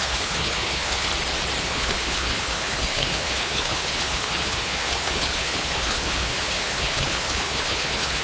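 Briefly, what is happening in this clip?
Steady rain falling in a dense, even patter.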